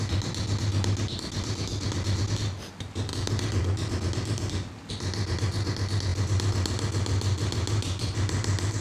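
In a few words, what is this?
power tool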